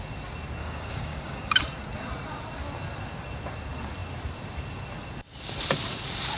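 Forest ambience: a steady high insect hiss over a low rumble, with one sharp click about one and a half seconds in. Near the end the sound cuts out for a moment and comes back louder.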